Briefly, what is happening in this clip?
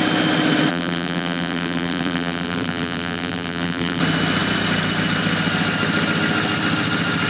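Cordless drill running steadily as its bit grinds a hole through the base of a glass tumbler.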